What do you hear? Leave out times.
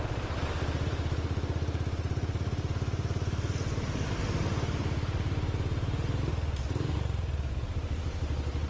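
Motorcycle engine running steadily while riding, with road and wind noise. The engine note rises and falls with the throttle.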